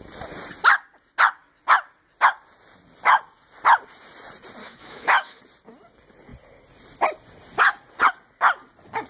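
A dog barking: about a dozen short, sharp barks with brief gaps between them, some coming in quick runs of two or three.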